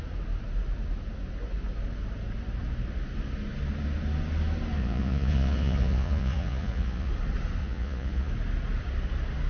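Cars driving past close by on a city street over a steady low traffic rumble, one car's engine swelling and fading about three and a half to five and a half seconds in.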